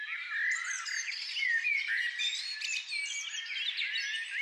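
Several songbirds singing at once: a busy, overlapping chorus of chirps and whistled notes.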